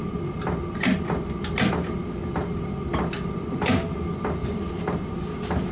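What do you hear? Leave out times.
Workbench handling noises: tools, clamps and boards knocked and set down on a wooden bench top.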